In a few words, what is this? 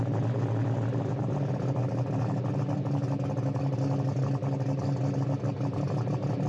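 tractor engine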